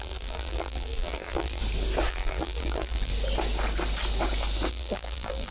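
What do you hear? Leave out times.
Close-up eating sounds.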